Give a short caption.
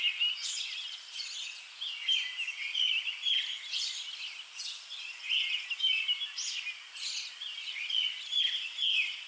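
Small birds chirping: a busy, continuous chatter of many short, high chirps.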